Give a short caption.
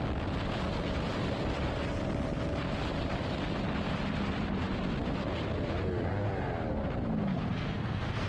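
Motorcycle riding at freeway speed: steady wind rush on the helmet-mounted microphone with the engine's hum underneath.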